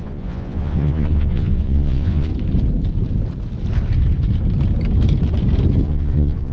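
Wind buffeting the microphone on a sailing yacht's deck, a steady rumble with scattered clicks and rustles over it.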